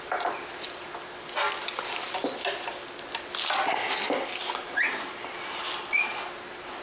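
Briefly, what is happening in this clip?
Gloved hands working a vise grip on the crankshaft of an opened Tecumseh engine: quiet, irregular clicks, scrapes and metal clinks from the oily gears, with two short squeaks. The cam and crank gears are binding and will not turn freely.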